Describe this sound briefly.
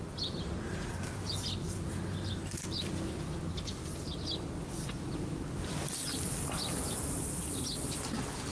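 Small birds chirping in short repeated calls over a steady low outdoor hum.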